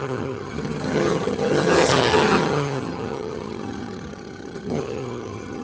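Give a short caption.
Small engines revving and passing, their pitch rising and falling over and over, with scattered clatter.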